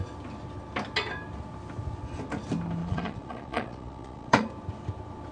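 Hands handling and fitting metal and plastic parts of a test rig: a handful of separate clicks and knocks, the sharpest about four and a half seconds in.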